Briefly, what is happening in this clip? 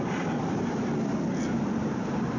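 A Budapest city tram running on its rails, with a steady rumble and whining tones that shift in pitch.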